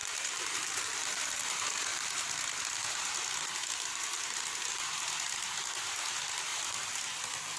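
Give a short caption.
KATO N-gauge model of a JR Kyushu 415 series 100 EMU running over the track: a rapid, fine clicking rattle of its wheels on the rails.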